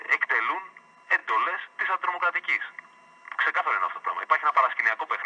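Speech only: a man talking over a telephone line, heard through a radio broadcast, with short pauses between phrases.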